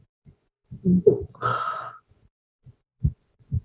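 A person's short breathy exhale into a microphone about one and a half seconds in, against quiet room tone, followed by a couple of faint low thumps.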